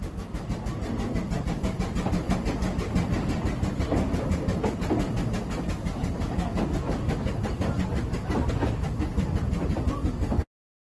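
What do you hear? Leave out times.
Narrow-gauge steam train running uphill, heard from an open carriage: a steady rumble and clatter of the carriage and the working locomotives.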